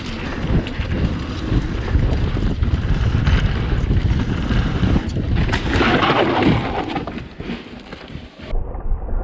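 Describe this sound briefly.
Wind buffeting an action camera's microphone during a fast mountain-bike descent, with knocks and rattles from the bike and tyres over rough trail.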